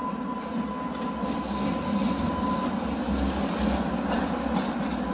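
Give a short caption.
Electric tram rolling past on its rails.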